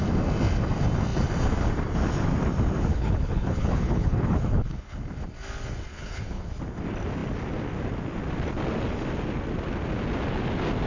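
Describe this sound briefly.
Wind rushing over the microphone of a moving Bajaj Pulsar NS200 motorcycle, with engine and road noise underneath.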